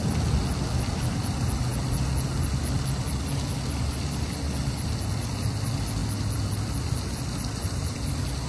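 A steady low rumble with no clear start or stop, and a faint, evenly repeating high tick above it.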